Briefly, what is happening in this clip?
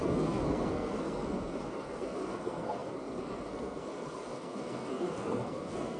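Sea waves washing and breaking against the concrete tetrapods of a breakwater: a steady rushing noise that swells and eases.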